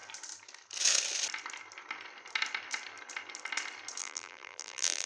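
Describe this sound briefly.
Glass marbles rolling down the wavy groove of a wooden HABA slope and clacking against each other as they pile up, a dense rattle of clicks.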